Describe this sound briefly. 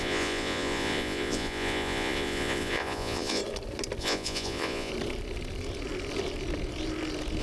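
Wind buffeting the microphone of a bicycle-mounted camera.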